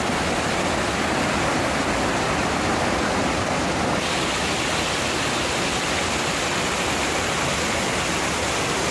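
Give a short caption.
Waterfall: loud, steady rushing of falling water.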